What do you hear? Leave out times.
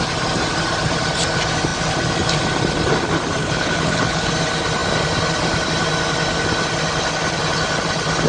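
Hyundai 140LC-7A tracked excavator's diesel engine running.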